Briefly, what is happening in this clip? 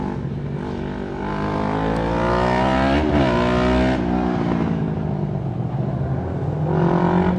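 Competition slalom car's engine revving up and down over and over as the car weaves between the gates.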